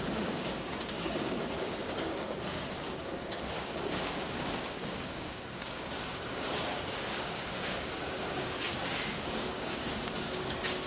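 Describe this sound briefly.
Freight train of autorack cars rolling past close by: a steady, loud rumble of steel wheels on rail, with clicks at the rail joints.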